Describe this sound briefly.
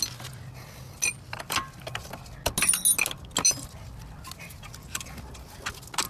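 Metal hand tools clinking and rattling in scattered bursts of sharp clicks, as if tools are being picked up and handled.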